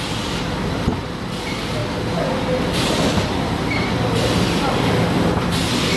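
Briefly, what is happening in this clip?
Food-processing production line running.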